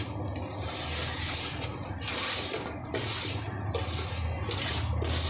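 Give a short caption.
Sesame seeds being swept by hand off a ceramic plate into a pan.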